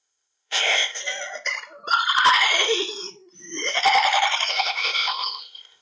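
A voice laughing: a string of giggles that starts about a second in and lasts about five seconds, in two long bouts.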